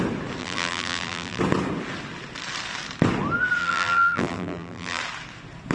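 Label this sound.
fireworks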